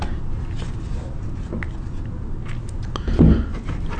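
Trading cards being handled on a tabletop: light scattered clicks and taps of cards and a plastic toploader being set down and picked up, with a soft thump about three and a half seconds in.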